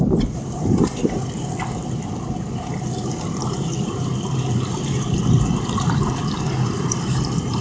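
Water lapping and trickling against the boat's hull over the low, steady hum of idling outboard motors, with a brief buffet of wind on the microphone at the very start.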